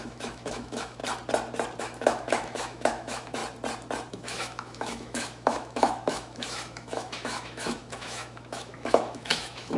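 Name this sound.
stirring utensil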